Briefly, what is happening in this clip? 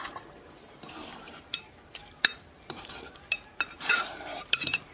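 A steel ladle stirring a thin vegetable curry in an aluminium cooking pot, with scattered sharp clinks and scrapes of metal against the pot's sides and rim.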